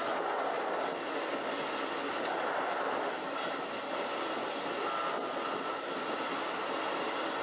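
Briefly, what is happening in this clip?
Keikyu 2100-series electric train running at speed, heard from inside the front car: a continuous rumble of wheels on rail with a steady high whine throughout.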